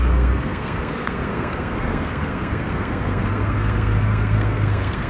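Steady rain falling on a lake surface, with a few sharper drop ticks. A low hum stops under half a second in, and another low hum comes and goes in the middle.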